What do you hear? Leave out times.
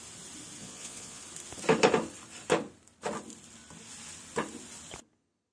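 Aloo paratha sizzling in oil on a hot griddle pan.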